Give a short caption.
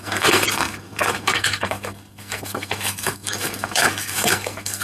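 Clear plastic toy packet being crinkled and torn open by hand.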